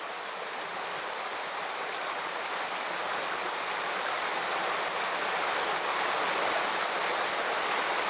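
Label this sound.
stream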